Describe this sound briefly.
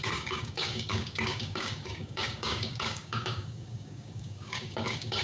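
Wooden spatula stirring and scraping urad dal around a wok in hot oil, with a light sizzle of frying. After a few scattered taps.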